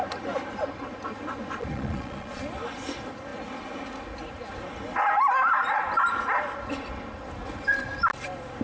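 Sled dogs in harness yipping and whining, with a loud burst of excited yelps about four and a half seconds in lasting over a second, and another short yelp a couple of seconds later.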